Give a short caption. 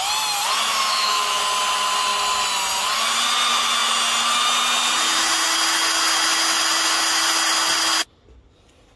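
Power drill spinning a mixing paddle in a plastic bucket of epoxy resin.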